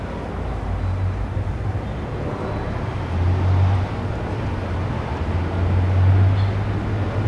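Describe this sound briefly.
Street traffic: the low rumble of a car engine approaching, swelling a few times.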